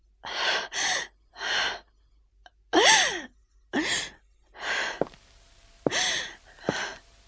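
A person's shaky, gasping breaths and sighs, about a dozen in a row, some carrying a short voiced whimper that rises and falls in pitch: tense, near-sobbing breathing in a dramatic pause.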